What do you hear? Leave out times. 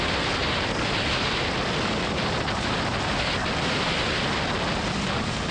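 Loud, steady wind rumble buffeting the microphone, with no distinct tones or separate events.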